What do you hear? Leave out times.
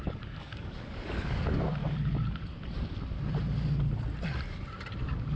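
Jet ski engine running at trolling speed, its low hum rising and easing several times, under heavy wind buffeting on the microphone and waves slapping against the hull.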